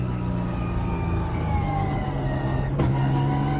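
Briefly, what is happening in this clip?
Cabin sound of a 1,000 hp Nissan March race car's engine under hard acceleration and lifting off between corners. The engine note climbs steeply in pitch and drops back several times.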